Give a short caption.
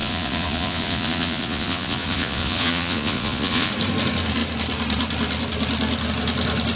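A 350 small-block Chevy V8 in a 1978 Sleekcraft Aristocrat boat, idling steadily on its first startup, exhaust coming straight out of fully jacketed Stellings headers.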